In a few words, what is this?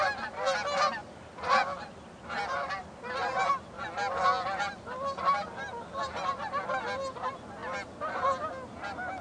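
goose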